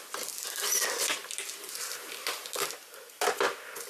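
Utility knife slicing the shrink-wrap plastic along the edge of a boxed album, with the film crinkling and tearing in a run of short crackles. The loudest crackles come about two and a half and three and a half seconds in as the wrap splits open.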